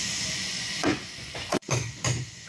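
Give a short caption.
Hammer blows on wood at a wooden boat build: two single knocks.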